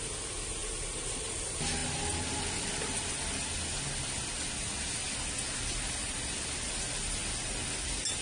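Steady background hiss with a single sharp clink of porcelain tea things near the end.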